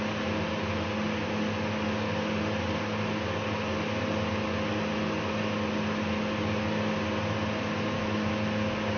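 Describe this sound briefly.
Steady, unchanging hum with a few fixed tones inside the car of a 1979 Otis hydraulic lift travelling down between floors.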